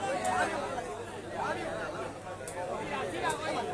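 Crowd of spectators chattering, many voices talking over one another.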